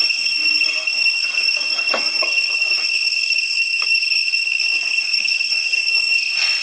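Cicadas droning in the surrounding forest, a steady high-pitched whine that never breaks, with a few faint taps and scrapes mixed in.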